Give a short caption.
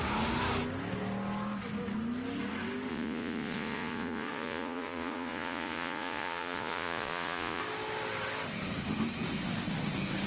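Formula off-road buggy's engine revving hard.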